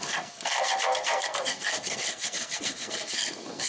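Rapid rasping, scraping strokes, several a second, loud and rough, easing off about three and a half seconds in.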